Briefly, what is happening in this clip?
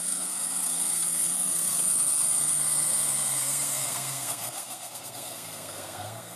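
Allis-Chalmers D21 pulling tractor's diesel engine running hard as it pulls the sled.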